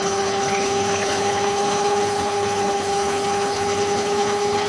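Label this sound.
car engine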